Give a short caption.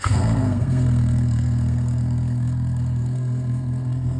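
Polaris RZR Pro R side-by-side's four-cylinder engine in an exhaust comparison, in three clips parted by short silences. First a run fading as the machine drives away.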